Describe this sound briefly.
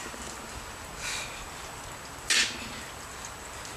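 An 85-lb barbell set down on the ground at the bottom of each deadlift rep.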